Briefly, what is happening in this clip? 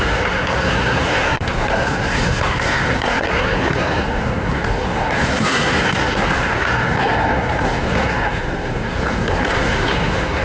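Ice hockey skates carving and scraping on rink ice, with scattered clicks of stick and puck, in an echoing arena.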